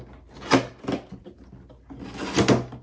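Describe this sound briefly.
Packaging being handled while a product is unboxed: a series of sharp knocks and clicks as the box and its parts are opened and set down.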